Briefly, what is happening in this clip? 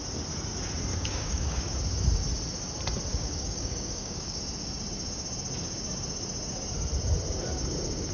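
Steady high-pitched chorus of insects, with occasional low rumbles.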